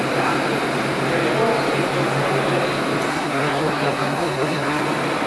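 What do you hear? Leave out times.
New York City subway car standing at a platform with its doors open, its air-conditioning and auxiliary equipment running: a steady, loud rushing hum with a constant low drone underneath.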